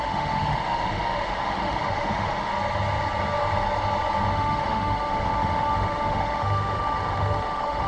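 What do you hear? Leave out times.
Small electric fan motor running: a steady whir with a faint, even whine over it.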